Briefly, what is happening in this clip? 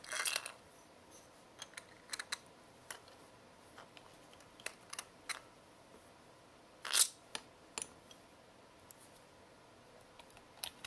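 Small clicks, taps and rattles from handling a hard flask-shaped case and a Dynavap vaporizer stem as parts are fitted and caps worked.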